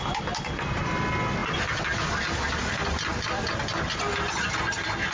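Rapid metal clinks and scrapes of a spoon against steel bowls and pans at a street-food stall, over a steady low rumble of traffic engines.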